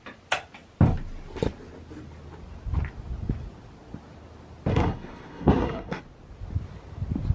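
A door being opened and closed, with irregular knocks, thumps and handling noise as the camera is carried through it.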